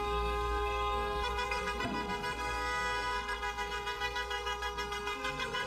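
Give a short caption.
Many car horns honking at once in celebration, several held long and overlapping, others in short repeated beeps, over a loud low rumble of traffic.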